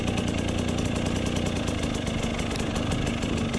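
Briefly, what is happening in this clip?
Motorcycle engine running continuously under way.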